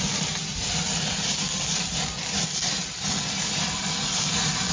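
Charcoal fire flaring in a kamado grill under rotisserie chicken: a steady low rumble with light crackling.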